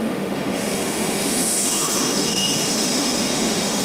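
Sizzling from a pan of chayote thokku frying uncovered as its water cooks off. It rises a little under a second in, is loudest around two seconds, then eases to a steady hiss.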